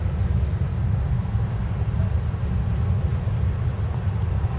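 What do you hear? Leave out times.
Freight train rolling past: a steady, heavy low rumble of wheels on rail.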